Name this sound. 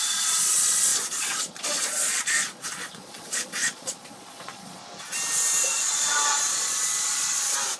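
power drill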